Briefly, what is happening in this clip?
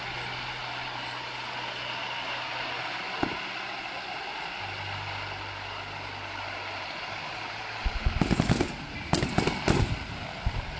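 Aerial fireworks display.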